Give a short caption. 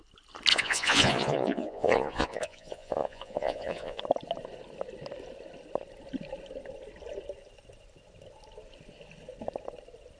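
Water gurgling and sloshing around a camera taken underwater as a snorkeler dives in the sea.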